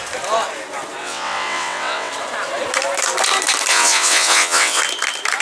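Spectators chattering around a school volleyball match, then, about two and a half seconds in, breaking into quick, dense hand clapping with voices as a point is won.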